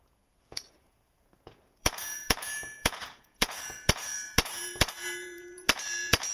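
A pistol fired in a rapid string of about nine shots, roughly half a second apart, starting about one and a half seconds in. Each shot is followed by the clang of a steel plate target, which rings on between shots.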